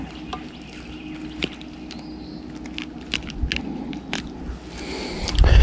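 Mostly quiet, with a few faint scattered clicks and taps from handling a freshly caught bass, then a low rumbling noise on the microphone from about four and a half seconds in.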